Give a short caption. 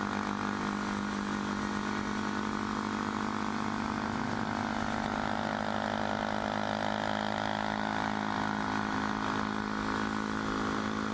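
Sport motorcycle engine running steadily at cruising speed, heard from on the bike with wind rushing past.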